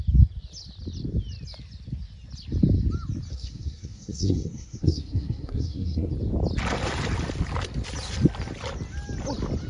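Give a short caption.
Open-air river ambience.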